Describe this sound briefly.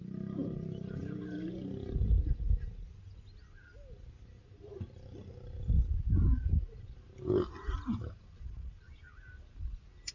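Mating lions growling.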